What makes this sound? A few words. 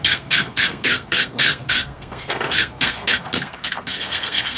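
wire brush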